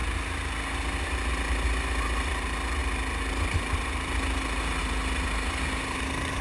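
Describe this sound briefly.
Go-kart's small gasoline engine running under way, its pitch rising and falling with the throttle through the corners, mixed with heavy wind rumble on the camera microphone.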